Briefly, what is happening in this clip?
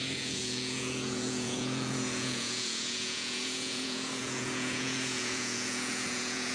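Pulling tractor's engine at full throttle as it drags a weight-transfer sled down the track.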